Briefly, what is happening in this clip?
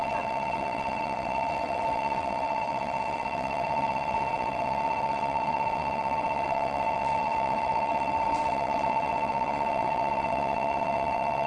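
Station platform's train-approach warning alarm ringing continuously in two steady tones, warning that a train is about to pass through without stopping.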